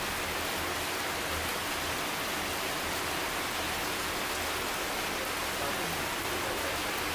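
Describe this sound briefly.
Steady rain falling on tree foliage, an even hiss that does not let up.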